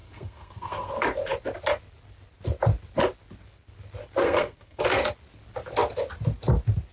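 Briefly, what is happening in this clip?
Kittens scrambling and playing: irregular short scratching and rustling bursts, like claws catching on carpeted cat furniture and toys, with brief pauses between them.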